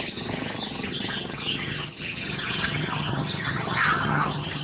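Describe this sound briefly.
Outdoor ambience.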